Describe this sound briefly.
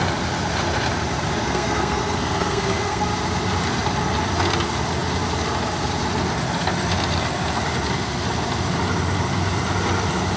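Yanmar HS2000 sugarcane harvester's 187 hp engine running steadily as the machine cuts cane, a loud, even drone with a dense mechanical hiss over it.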